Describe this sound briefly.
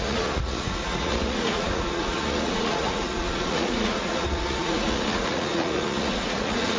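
Four-hammer radial forging machine running while it forges a red-hot titanium bar: a steady, loud, dense industrial din with a few held tones in it.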